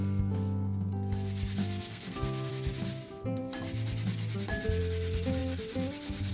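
Peeled nagaimo (Chinese yam) being grated on a plastic grater: rapid, rhythmic rasping strokes, starting about a second in, with a short break halfway through.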